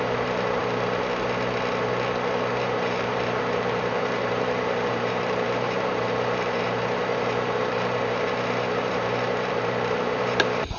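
Steady electrical hum with hiss, a low buzz under an even noise, cutting off suddenly about ten and a half seconds in just after a faint click.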